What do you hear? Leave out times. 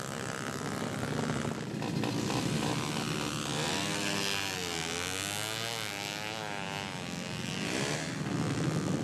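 Drag-racing motorcycle engines revving hard, their pitch rising and falling again and again.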